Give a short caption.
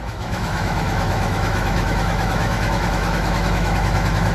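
V8 diesel engine of a UD Nissan truck running as the truck is driven, heard from inside its open cab, its note dipping and rising briefly several times through the drive.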